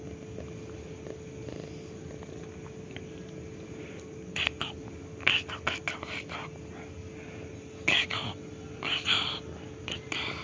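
Domestic cat purring steadily while being stroked. From about four and a half seconds in, a run of short, breathy rustles is heard over the purring.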